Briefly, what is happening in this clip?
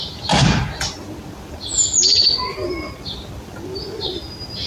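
Small birds chirping.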